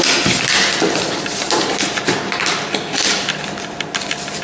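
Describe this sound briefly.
A square sheet of paper being folded and creased by hand on a wooden tabletop: rustling and crinkling as the corners are folded in to the centre and fingers press and run along the folds, with many small clicks and taps and a few louder rustles.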